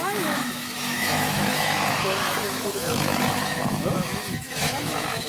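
Electric Henseleit TDR radio-controlled helicopter flying 3D aerobatics: motor and rotor running with a steady whine, swelling into a loud whoosh of the rotor blades about three seconds in.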